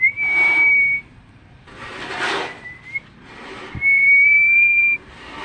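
Whistling: a long, nearly steady note a second long just after the start, a short one near two and a half seconds in, and another long, slightly rising note about three and a half seconds in. Short bursts of rushing noise come between the notes.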